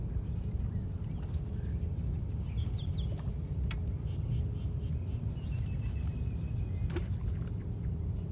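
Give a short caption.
Riverside ambience.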